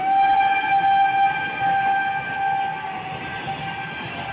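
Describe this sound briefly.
Electric locomotive's horn sounding continuously as a freight train passes at speed.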